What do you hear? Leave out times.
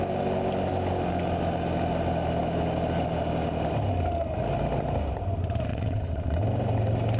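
Can-Am Outlander 650 XMR ATV engine running steadily on the trail.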